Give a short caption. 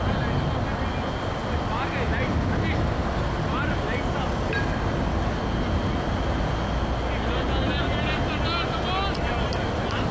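Constant low rumble of wind on the microphone.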